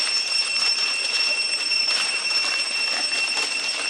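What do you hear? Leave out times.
Steady, high-pitched drone of forest insects, one unbroken tone with its overtones, with scattered faint crackles of dry leaf litter.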